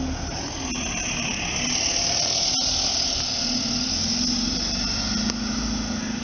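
Single-deck Alexander Dennis Enviro200 MMC bus passing close by and pulling away: a low engine hum under a high hiss that swells as it goes past, then fades.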